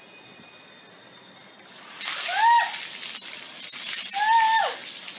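A bucket of water tipped over a person and splashing onto a tiled floor for about three seconds, starting about two seconds in. Over the splashing a woman gives two short high shrieks, the first the loudest, the second longer and falling in pitch at its end.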